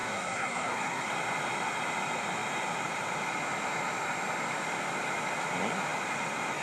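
Handheld electric heat gun blowing a steady rush of hot air, its fan running evenly, while heating a solder-seal butt connector so its solder and heat-shrink tubing melt down onto the wire.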